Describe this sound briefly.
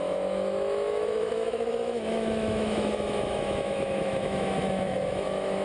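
Sport motorcycle engine heard from an onboard camera at speed on a racetrack, its pitch falling and climbing as the bike slows for corners and accelerates out.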